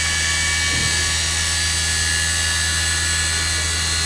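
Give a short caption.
Steady low electrical hum with faint high tones above it, from the running standing-wave apparatus: the string driver and its fluorescent black lights.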